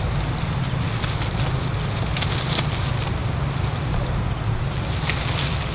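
Steady low rumble of wind on the microphone, with faint scattered rustles and snaps of leaves and twigs as macaques climb through a small tree.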